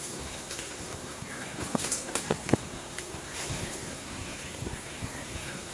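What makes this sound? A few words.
forest ambience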